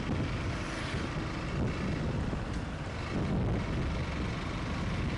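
Motorcycle riding along a road: steady engine and road noise, with wind buffeting the camera microphone in uneven surges.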